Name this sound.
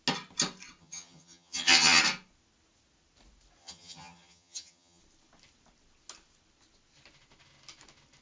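fork and bottle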